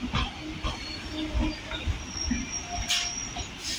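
Passenger coaches rolling slowly past, wheels thudding unevenly over rail joints and points, with brief high wheel squeals and a sharp clank about three seconds in.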